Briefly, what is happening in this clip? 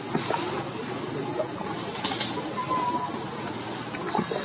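Steady high-pitched insect drone of a cricket or cicada kind, one unbroken tone, with a few faint clicks and rustles.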